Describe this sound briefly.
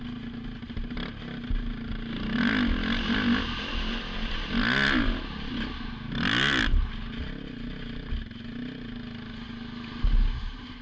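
Honda TRX400EX ATV's single-cylinder four-stroke engine running as it is ridden, with the throttle blipped into several sharp revs that rise and fall.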